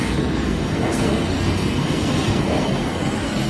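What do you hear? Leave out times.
BTS Skytrain electric train running on the elevated track overhead.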